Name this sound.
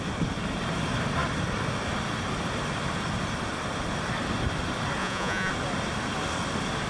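ocean waves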